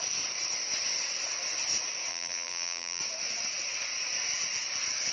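Steady hiss of a fire hose spraying water onto a smouldering corrugated metal roof.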